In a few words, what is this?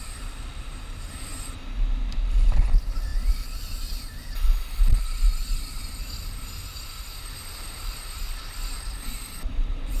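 wind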